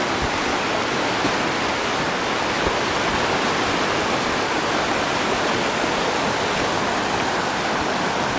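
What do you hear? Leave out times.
Gray Wolf River rushing steadily over its rocky bed: a constant, even roar of flowing mountain river water.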